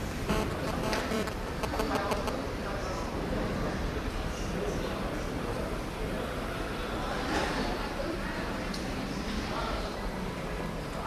cologne - bonn, airport, eingangshalle, abflug - cologne - bonn, airport, eingangshalle, abflug
soundmap: köln/ nrw
atmo im eingangsbereich abflug des koeln - bonner flughafens, morgens - durchsagen, schritte, rollende koffer, mobilfunkfrequenzen und gespräche
project: social ambiences/ listen to the people - in & outdoor nearfield recordings - listen to the people
5 June 2008